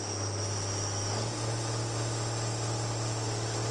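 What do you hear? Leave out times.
Caterpillar 3306 PC aftercooled inline-six turbo diesel running. It idles.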